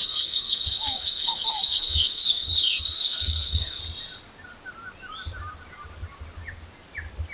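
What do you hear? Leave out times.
Birds calling in scrubland over a cicada's steady high buzz.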